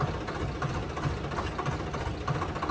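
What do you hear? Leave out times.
Swaraj 744 XT tractor's three-cylinder diesel engine running steadily.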